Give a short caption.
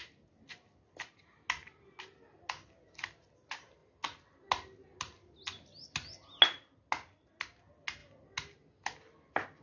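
Stone pestle pounding chopped tomatoes and green chillies in a stone mortar.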